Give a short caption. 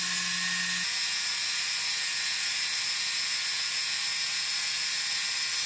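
Belt grinder running with a steady whir and hum while a blackened steel knife blade is ground against its belt.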